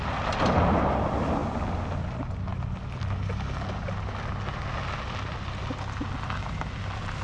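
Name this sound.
car engine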